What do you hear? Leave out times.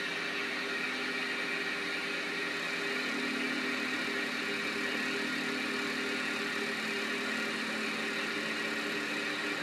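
Small TL250V bench lathe running, its four-jaw chuck spinning while it takes a squaring pass on an aluminium block: a steady motor and gear whine with several held tones.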